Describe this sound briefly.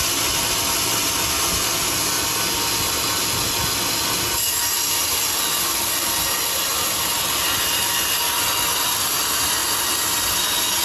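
Homemade band sawmill blade ripping lengthwise through a large teak log: a steady, dense sawing noise of the blade in the wood.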